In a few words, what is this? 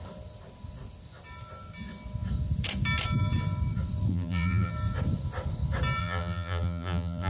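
insects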